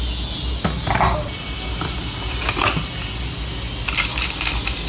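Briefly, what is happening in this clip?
Small plastic toy cars handled in a cardboard box: scattered light plastic clicks and knocks.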